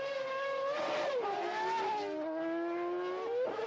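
Formula One car's 2.4-litre V8 engine at high revs as the car drives past, a high-pitched scream. The pitch climbs, drops sharply about one and a half seconds in and again a second later, then rises quickly near the end.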